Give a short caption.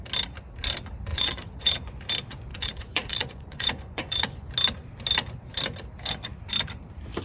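Hand ratchet wrench clicking as a bolt is tightened.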